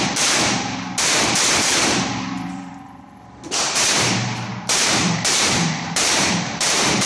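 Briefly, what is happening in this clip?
Bullpup .223 rifle fired in quick strings of about twenty shots, each crack echoing in the enclosed range.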